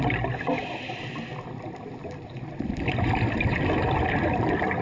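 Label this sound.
water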